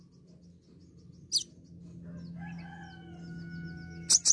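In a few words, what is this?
sunbird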